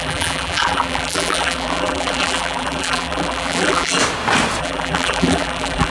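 Scattered light clicks, clinks and rustles of a contact probe's small clip and wire being handled at a CNC router's bit, with a louder cluster a little past the middle.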